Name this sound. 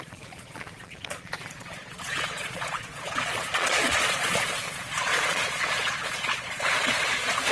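swimming splash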